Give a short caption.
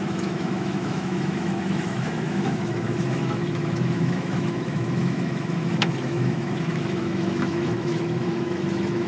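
Outboard motor running at a steady speed, driving a small open boat across a lake, heard from on board as an even hum that holds one pitch.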